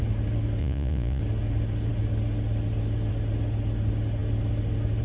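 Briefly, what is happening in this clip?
Car engine idling: a steady low hum that holds the same pitch and level throughout.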